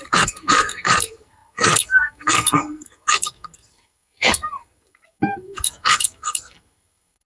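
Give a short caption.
Garlic cloves being sliced against a boti, a fixed curved kitchen blade.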